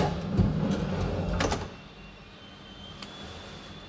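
Automatic elevator car doors opening at a landing, starting suddenly and running for a little under two seconds before stopping with a clunk. A quieter mechanical hum follows.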